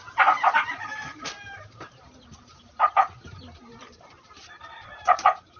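Chickens calling: one longer, crow-like call about half a second in, then short sharp calls in pairs, twice.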